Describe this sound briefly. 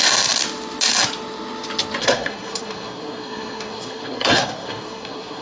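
Arc welding with a screwdriver clamped in a stick welder's electrode holder as the electrode.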